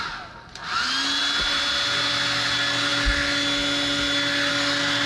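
Blow dryer running, switched off just after the start so its motor winds down with a falling whine. It is switched back on about half a second in, whines up to speed, and then runs steadily with its fan hum and rushing air.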